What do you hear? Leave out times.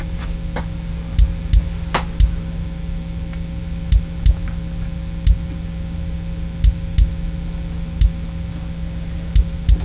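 A soloed kick drum track playing back, its hits replaced by a sampled DW kick drum triggered with the Drumagog plugin.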